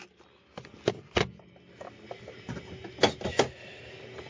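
Handling noise: a scattering of sharp knocks and clicks with soft rustling between them. The loudest come about one and a half seconds in and twice a little after three seconds.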